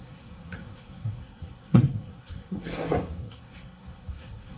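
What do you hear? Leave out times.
Handling noise from work on an engine and its mounts inside a boat hull.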